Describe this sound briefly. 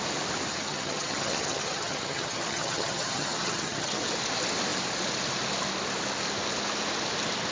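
Swollen river in flood: fast brown floodwater rushing and churning, a steady rushing noise.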